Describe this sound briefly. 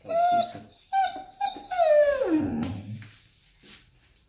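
Young male Magyar Vizsla whining in a run of short high calls.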